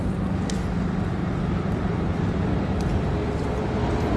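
Steady street traffic noise, with a couple of faint clicks.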